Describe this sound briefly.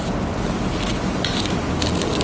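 Dry toast being torn apart by hand: faint crisp crackling with a few light clicks.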